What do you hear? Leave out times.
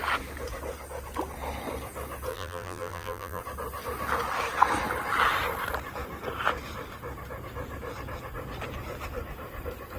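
A dog panting in a few short spells, with quieter stretches between.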